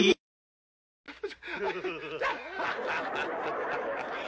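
A person's sung voice cuts off abruptly just after the start, followed by about a second of silence. Then comes a steady rushing noise with a person's snickering laughter.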